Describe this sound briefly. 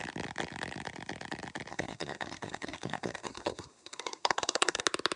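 Fingernails tapping and scratching fast on a plastic container with a purple lid.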